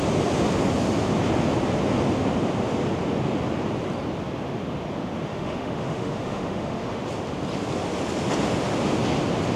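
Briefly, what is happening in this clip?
Surf breaking on a sandy beach: a continuous wash that swells and eases as waves roll in.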